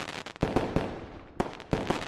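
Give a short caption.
Fireworks display: aerial shells and comets bursting in rapid, overlapping volleys of bangs and crackles.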